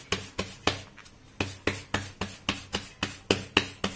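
Bajra (pearl millet) bhakri dough being patted flat by hand on a flour-dusted steel plate: quick soft pats, about four a second, with a short pause about a second in.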